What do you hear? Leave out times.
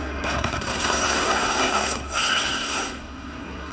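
Belt-driven wood lathe running with a steady motor hum while a hand-held chisel scrapes into the spinning wood. The cutting pauses briefly now and then while the motor keeps running.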